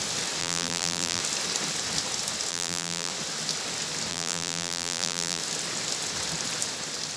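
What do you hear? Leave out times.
Heavy rain pouring onto a gravel garden bed and leaves, a steady hiss with many sharp drop taps close by.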